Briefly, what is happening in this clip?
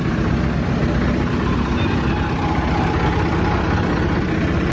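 A vehicle engine idling steadily.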